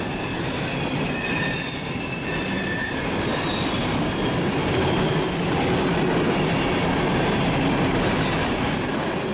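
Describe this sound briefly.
A train of empty CSX hopper cars rolling past close by: a steady rumble of wheels on rail with repeated short, high-pitched wheel squeals and some clicking over rail joints.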